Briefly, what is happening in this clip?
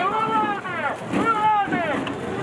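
Several people shouting and yelling over one another, loud raised voices with no clear words, in the close press of a crowd riot control drill.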